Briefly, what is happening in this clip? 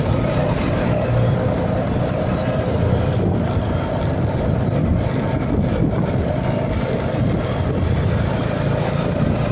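A motorcycle running in mixed road traffic, with steady road and engine noise.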